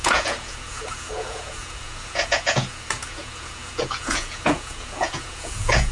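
Trading cards being flipped through and handled by hand: scattered faint taps and rustles of card stock, a few of them bunched together near the middle.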